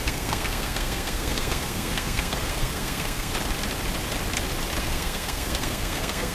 Kazitiškis, Lithuania, in the car in the rain
trapped in the car with lonely fly..rain and forest outside